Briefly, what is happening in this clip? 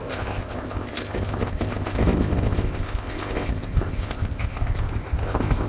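Mountain bike rattling and knocking over a rough, narrow singletrack, with brush scraping past the bike and a steady rumble of wind on the microphone.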